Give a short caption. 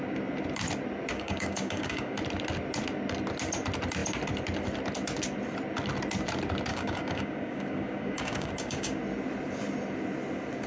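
Typing on a keyboard: irregular runs of key clicks broken by short pauses, over a steady low hum.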